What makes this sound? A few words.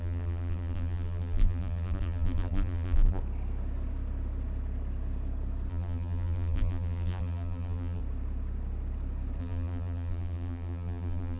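boat engine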